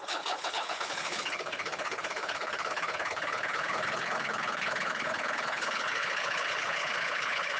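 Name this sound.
car engine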